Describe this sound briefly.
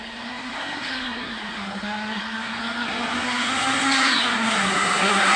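Turbocharged Honda B16A2 four-cylinder engine in a Honda del Sol accelerating hard past the listener.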